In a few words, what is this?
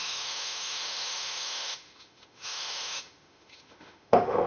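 aerosol spray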